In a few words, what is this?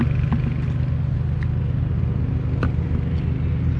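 engine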